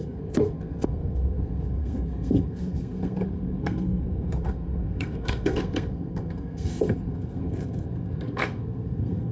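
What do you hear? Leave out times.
Kitchen knife cutting a carrot on a wooden cutting board. Single chops come first.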